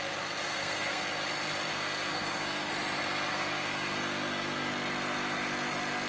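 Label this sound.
air pump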